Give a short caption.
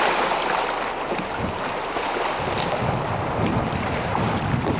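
Small waves lapping against a moored sailboat's hull and the shore, with wind on the microphone.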